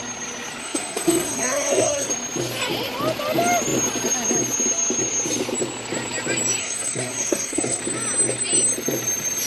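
Diesel engine of a fire department aerial ladder truck running as the truck rolls slowly past at close range, with a steady low rumble.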